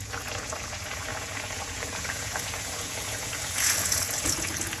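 Puris deep-frying in hot oil in a kadhai: a steady sizzling, bubbling crackle that grows louder and brighter about four seconds in, as a second puri frys alongside the first.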